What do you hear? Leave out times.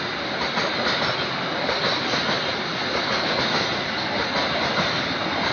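Container freight train's loaded flatcars rolling past at close range: a steady rumble and clatter of wheels over the rails, with a thin, steady high squeal from the wheels.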